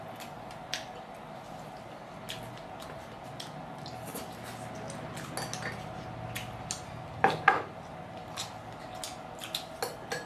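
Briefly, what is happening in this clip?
Close-up eating sounds: chewing and crunching of breaded chicken and raw cucumber sticks, with many sharp clicks of chopsticks and dishes over a faint steady hum.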